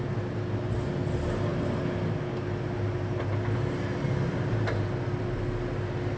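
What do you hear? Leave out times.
First-generation Nissan Xterra's engine running at low speed under load as the truck crawls up a sandy trench, a steady low drone.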